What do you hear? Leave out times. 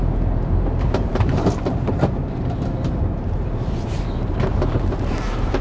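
Lorry's diesel engine running steadily at low speed during a slow manoeuvre, heard from inside the cab, with scattered clicks and a few short hisses.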